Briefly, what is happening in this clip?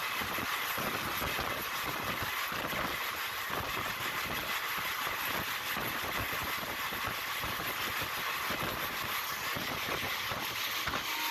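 Express train running at speed, heard from the side of a moving passenger coach: a steady rush of wind with rumbling wheel and track noise.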